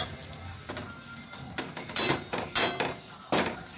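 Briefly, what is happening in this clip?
A metal spatula scraping and clattering against a metal kadhai as dry coconut slices are stirred and fried, with a light sizzle underneath.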